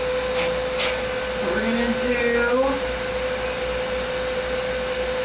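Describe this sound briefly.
Ultrasound cavitation body-contouring machine switched on.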